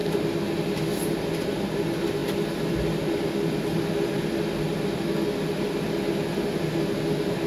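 Steady machine hum, then about a second before the end a TIG welding torch comes on over the silver bar with a sudden loud hiss that keeps going.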